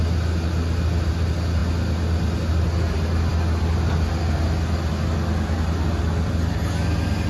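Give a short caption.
Mazak VCC 5X 20K 5-axis vertical machining center running under power.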